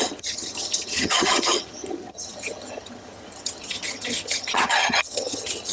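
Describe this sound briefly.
Kitchen knife slicing cooked beef on a wooden cutting board: several separate scraping strokes of the blade through the meat and against the wood.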